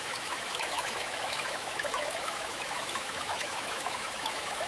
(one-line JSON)
{"title": "成功里, Puli Township, Nantou County - the river", "date": "2016-04-20 14:21:00", "description": "Brook, In the river, stream, traffic sound, birds\nZoom H2n MS+XY", "latitude": "23.96", "longitude": "120.89", "altitude": "454", "timezone": "Asia/Taipei"}